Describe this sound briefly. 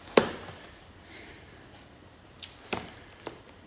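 A few light knocks.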